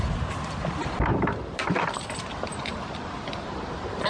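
Chain and padlock rattling and clanking against a wooden gate as goats nose and nibble at it, in a few short clattering bursts about a second in, around two seconds in, and again near the end.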